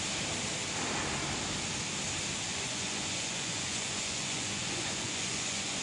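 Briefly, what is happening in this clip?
Industrial dust-extraction fans running: a loud, steady, even rush of noise with a faint low hum under it.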